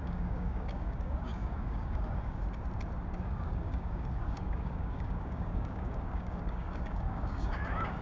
Berlin Tempelhof West - city hum south east
microfones turned 180°, more direct noise from the autobahn, also pedestrians, bikes, kites etc.
Berlin, Germany, 13 November, 14:20